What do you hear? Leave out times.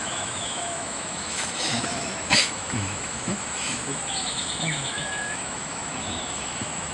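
A steady high-pitched drone of crickets, with scattered short chirps and a few sharp clicks.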